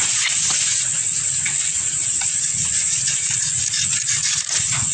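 Split-bamboo slats and plastic tying strap being handled, giving light clicks and rustles: a sharp click about half a second in, and a cluster of small scrapes and clicks about four seconds in. Insects keep up a steady high-pitched trill underneath.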